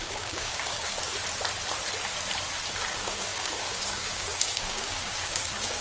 Rd To Fontana Amoroza, Neo Chorio, Cyprus - Aphrodites Bath
What better way to relax after the walk around Aphrodite's Trail with extraordinary views, giant and 500 year old trees and the panorama from Mutti tis Sotiras? A short, immersive (not literally, sadly) moment of listening to the polyphony of watery sounds in the natural fissure and cave that is the bath place of Aphrodite. An extraordinary complex sound scene with drips and flows, close by and resonating along with a distant but very definite conversation between two birds (pigeons?) maybe the souls of Aphrodite and Adonis? I used a pair of Roland binaural mics on either side of the branch of a tree that looked directly into the bathing place to an Olympus (how appropriate) LS5